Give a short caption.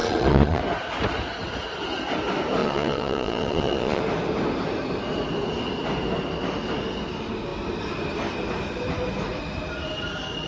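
R160A subway train pulling into an underground station and slowing down.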